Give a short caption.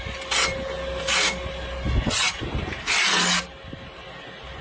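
About six short rasping scrapes, the later ones longer.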